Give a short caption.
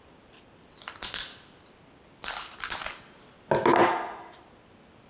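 Scissors cutting open a foil pouch, with the foil crinkling as it is handled.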